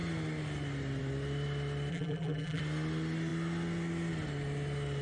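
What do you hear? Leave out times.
A 1983 Yamaha SS 440 snowmobile's two-stroke engine running under throttle while riding. Its pitch rises and eases back several times with throttle changes.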